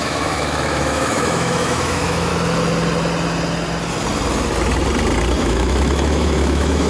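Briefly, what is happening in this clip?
Diesel tractor engines working under heavy pulling load, their pitch climbing and falling several times as the engines are revved and lugged, as in a tractor tug-of-war.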